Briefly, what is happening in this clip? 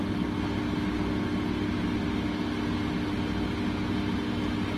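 Woodworking machining center for window and door parts running steadily, a humming drone of motors with several held tones.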